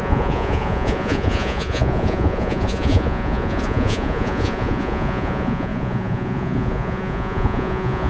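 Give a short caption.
Heavy-duty tow truck's diesel engine running steadily close by, with scattered clinks and knocks of chain and rigging being handled.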